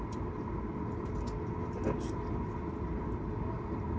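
Cabin noise of a Boeing 737 MAX 8 taxiing: a steady rumble of the engines at taxi power and the air conditioning, with a faint steady hum and a few faint clicks.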